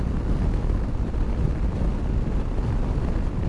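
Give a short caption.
Motorcycle being ridden at steady road speed, its engine and road noise mixed with wind buffeting the helmet microphone.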